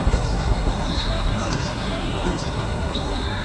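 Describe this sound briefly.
Wild birds calling and chirping at intervals over a steady low rumble of outdoor background noise.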